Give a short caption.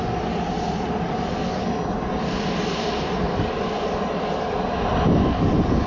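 Steady whine of jet aircraft turbines running, a constant hum with held tones over a rushing noise, and a low irregular rumble of wind on the microphone.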